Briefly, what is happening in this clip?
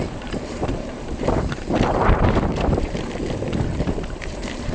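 Wind buffeting the microphone in gusts as a mountain bike rolls over a rough dirt-and-gravel track, with tyre rumble and small rattles and clicks from the bike.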